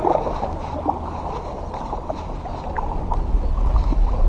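Kayak paddle strokes: the blade dipping and splashing, with water running and lapping along the hull. A low rumble swells near the end.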